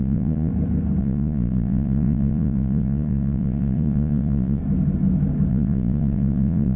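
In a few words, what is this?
pickup truck engine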